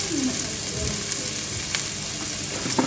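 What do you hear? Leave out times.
Food sizzling as it fries in a pan.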